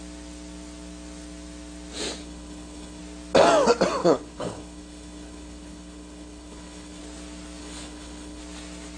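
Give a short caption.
Steady electrical mains hum in a quiet room, with a few faint small clicks.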